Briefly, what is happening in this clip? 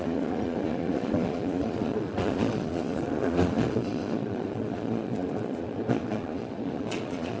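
Electric commuter train running, heard from inside the rear cab.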